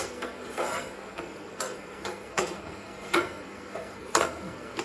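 Steel spoon clicking and scraping against a steel kadhai while stirring thick peanut halwa that has begun to leave the sides of the pan, the sign that it is done. A sharp click comes about once a second.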